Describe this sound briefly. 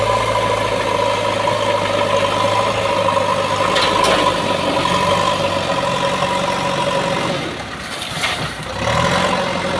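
JCB backhoe loader's diesel engine running under load as the machine works and drives.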